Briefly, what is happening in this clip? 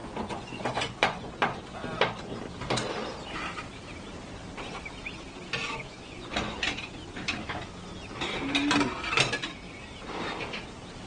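Hands handling small hardware: scattered clicks and taps, with metal screws clinking in a plastic compartment organizer box.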